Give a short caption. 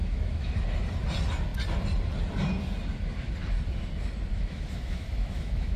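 Freight train rolling slowly past: a steady, heavy rumble of the cars and wheels on the rails.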